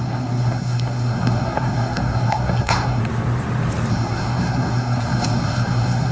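Silicone spatula stirring whipped egg whites into a runny yogurt batter in a glass bowl: soft wet squishing with faint light ticks, and one sharper click about two and a half seconds in.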